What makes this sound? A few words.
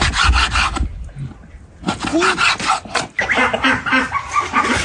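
poultry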